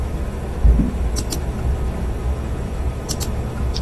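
Computer mouse clicking: two pairs of quick, faint clicks about two seconds apart, over a low room hum.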